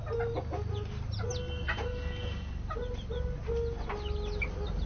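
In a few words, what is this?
chick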